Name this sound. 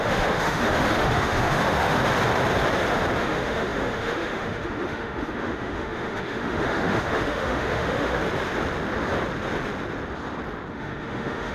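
wind noise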